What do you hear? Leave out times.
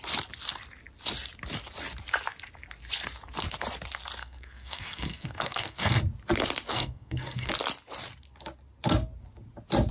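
Hands kneading, stretching and folding clear slime blended with white clay slime, giving irregular sticky pops, clicks and crackles.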